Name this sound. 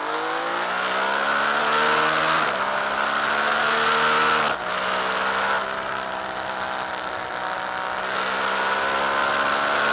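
race car engine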